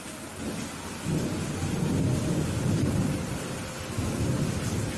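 Heavy rain falling steadily, with a long low rumble of thunder that builds about a second in, swells twice and fades near the end.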